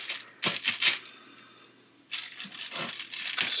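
A few sharp clicks and taps, with faint rustling between them and a brief drop to silence in the middle.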